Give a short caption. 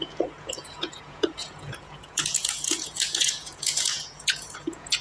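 Close-miked eating sounds.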